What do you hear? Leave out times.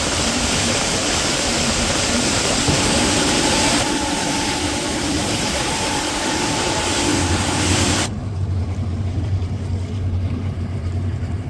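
Boat underway at speed: its engine running under a loud rush of wind and water.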